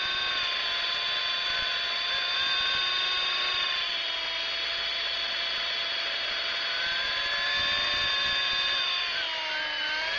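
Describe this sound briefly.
Electric motor, gears and rotor of an MJX F45 RC helicopter, heard up close as a loud, steady high whine.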